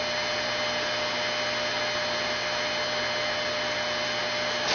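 Steady electrical mains hum with a faint hiss under it, and a brief soft noise just before the end.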